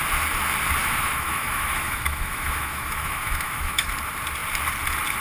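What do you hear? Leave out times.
Mountain bike ridden over a rough dirt singletrack, heard from the handlebars: a steady rumble and rattle from the tyres and frame, with wind on the microphone and a few sharp clicks.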